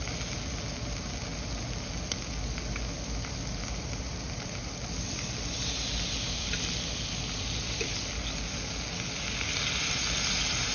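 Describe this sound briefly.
Meat sizzling on a tabletop barbecue grill.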